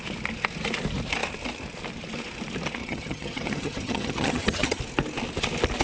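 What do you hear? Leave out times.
Mountain bike rattling and knocking over a rough dirt trail: irregular clatters throughout over a steady low rumble.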